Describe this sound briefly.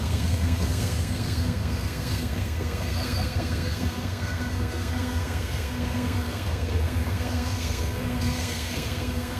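Loaded Norfolk Southern coal hopper cars rolling slowly past, their wheels making a steady low rumble on the rails, with faint thin wheel squeals now and then.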